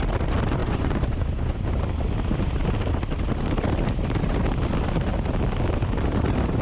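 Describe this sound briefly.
Steady wind rush on the microphone of a Royal Enfield Himalayan 411 riding at road speed, with its engine and road noise beneath.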